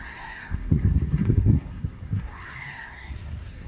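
Wheels of a casket's rolling bier squealing as it is pushed along a concrete sidewalk: two drawn-out squeaks that rise and fall in pitch, one near the start and a longer one in the second half, over a low rumble from the wheels.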